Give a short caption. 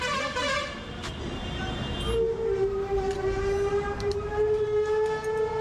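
Vehicle horns from the street traffic.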